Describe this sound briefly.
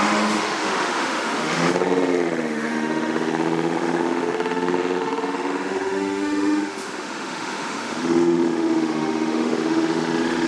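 A motor vehicle's engine running at a steady pitch in several stretches.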